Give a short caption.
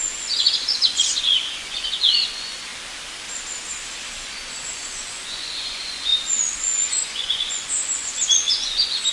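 Songbirds singing over one another, a busy mix of short whistled phrases, chirps and rapid trills with brief lulls between.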